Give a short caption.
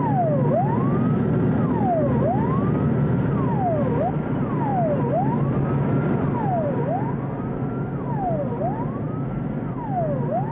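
Police siren wailing.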